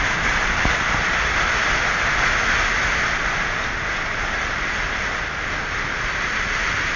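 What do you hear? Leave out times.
Steady rushing of wind over a bicycle camera's microphone, mixed with tyre noise on asphalt, while coasting downhill. The rush swells a little now and then.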